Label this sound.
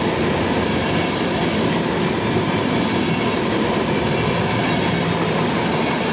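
passenger train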